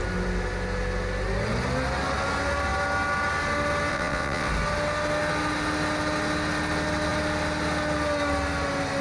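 Isuzu garbage compactor truck's diesel engine rising in pitch about one and a half seconds in and holding at raised revs with a steady whine, then slowing near the end. The throttle is held up to drive the compactor's hydraulics.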